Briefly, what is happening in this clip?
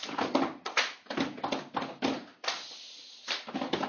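A step team performing: stomps on the floor, hand claps and slaps on the body in a quick, uneven rhythm of sharp hits, with short pauses between phrases.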